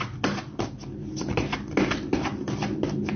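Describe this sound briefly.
A deck of tarot cards being shuffled by hand.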